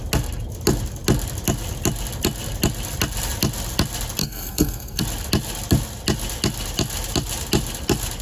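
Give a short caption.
Hammer driving a 2-inch fence staple into a wooden fence post.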